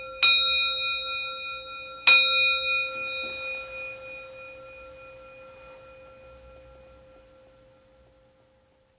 old clock bell
Antique clock bell. Recorded with edirol R-09 and external OKM stereo mic.